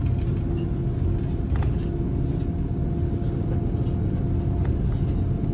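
Shuttle bus driving along a road, heard from inside the cabin: a steady engine and road rumble with a held hum.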